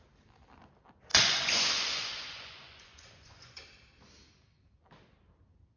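A single shot from a moderated Kral NP02 .177 air rifle about a second in: a sharp crack whose echo dies away over about two seconds. A couple of faint clicks follow.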